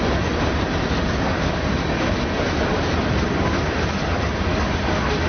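Loaded covered hopper cars of a grain train rolling steadily past, with the continuous rumble and clatter of steel wheels on the rails.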